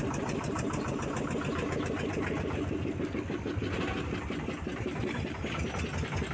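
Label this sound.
boat engine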